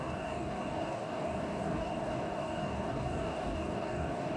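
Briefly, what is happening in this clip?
CNC lathe spindle running steadily at 1000 rpm while the tool takes a light skim cut on the workpiece's diameter: a constant mechanical hum with a steady whine.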